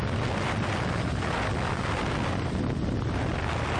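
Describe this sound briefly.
Wind buffeting the microphone of a 2015 Yamaha FZ6R motorcycle being ridden at speed, with its inline-four engine running steadily underneath.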